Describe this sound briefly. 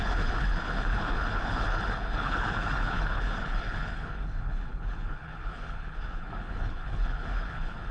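Wind buffeting the microphone of a moving vehicle.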